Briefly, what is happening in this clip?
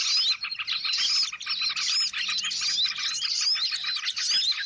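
A dense, continuous chorus of many small birds chirping and twittering rapidly, from a bird-luring (pikat) recording meant to draw small birds such as bulbuls in.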